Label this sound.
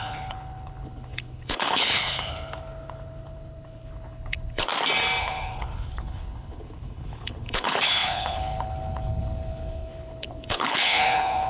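gunshot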